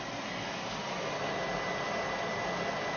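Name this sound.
radiator bleed valve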